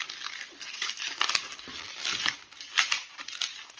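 Latex 260 modelling balloon being twisted by hand into small bubbles, the rubber rubbing and squeaking against the fingers in short, irregular bursts of sound.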